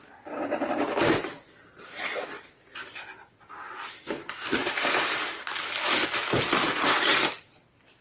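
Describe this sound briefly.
White gift wrapping being torn and crumpled by hand as a present is unwrapped: irregular crinkling and tearing.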